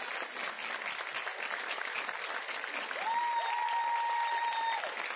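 Audience applauding steadily as the dance troupe takes its bow. Two long, high held cheers rise over the clapping about three seconds in.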